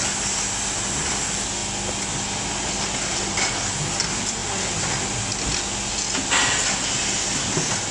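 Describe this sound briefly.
Automatic insulin syringe assembly machine running, with a steady hum and hiss.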